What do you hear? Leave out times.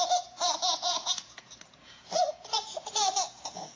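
A baby laughing in runs of short, high-pitched bursts.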